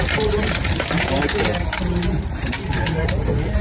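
Small brown river-rock pebbles pouring out of a bag onto pond stones: a rapid clatter of many small stone clicks that thins out toward the end, with faint talk behind.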